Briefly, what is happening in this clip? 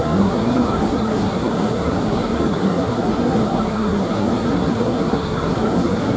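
Steady road noise of a car driving through city traffic.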